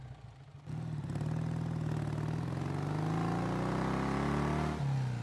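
Cruiser motorcycle engine revving. Its pitch climbs steadily for about four seconds, then drops near the end.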